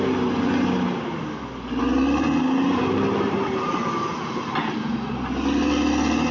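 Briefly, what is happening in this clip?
Caterpillar D6R XL bulldozer's diesel engine running steadily under load.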